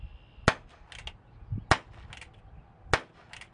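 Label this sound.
air pistol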